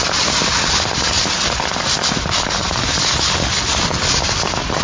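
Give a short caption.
A thin polyethylene bag crinkling and crackling as hands fold and twist it, with many small sharp irregular crackles throughout.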